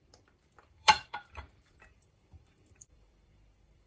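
A serving utensil clinks once sharply against the cookware about half a second in, with a short ring, then a few light taps follow as steak is dished onto a plate.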